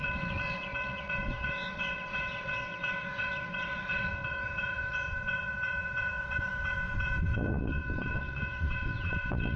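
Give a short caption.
Railway level crossing warning bells ringing steadily as the boom barriers lower, warning of an approaching train. Wind rumbles on the microphone.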